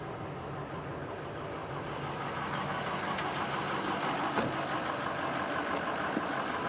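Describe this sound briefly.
Pickup truck engine idling steadily, heard from inside the cab.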